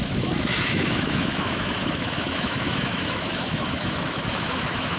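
Surf breaking on the beach, a steady rush with a brief louder wash about a second in, mixed with wind buffeting the microphone.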